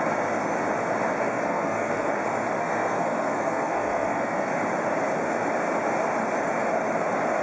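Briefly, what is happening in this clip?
Airbus A380-861 jet engines running on the ground, a steady roar.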